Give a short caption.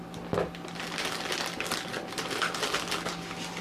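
Plastic courier mailer bag crinkling and rustling as it is pulled open by hand and a cardboard box is worked out of it.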